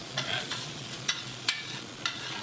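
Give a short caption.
Diced onions and minced garlic frying in butter in a pan, sizzling while a utensil stirs them, with frequent sharp clicks of the utensil against the pan. A steady low hum runs underneath.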